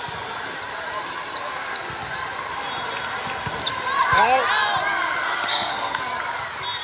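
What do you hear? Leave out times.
Indoor volleyball play in a large sports hall: a steady din of overlapping players' and spectators' voices, with shoes squeaking on the court and scattered thumps of balls being hit and bounced.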